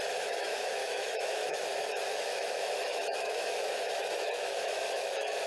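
Steady hiss of radio static, strongest in a low-middle band, broken here and there by very brief faint dropouts.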